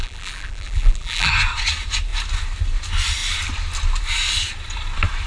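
A knock against the camera, then water splashing and sloshing in short spells as a person wades into a deep pool of water.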